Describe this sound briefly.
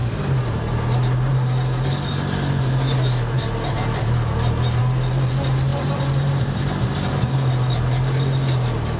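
Honda rally car's engine heard from inside the cabin, running at steady low revs as the car rolls along.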